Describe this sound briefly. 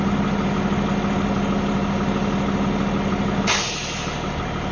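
Fire engine's diesel running steadily at idle.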